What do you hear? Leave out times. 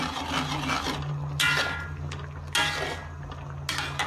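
A metal ladle stirring a thick sauce in a metal pan: a few sharp clinks against the pan.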